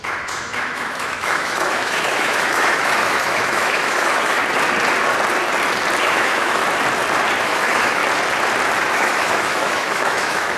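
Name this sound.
applause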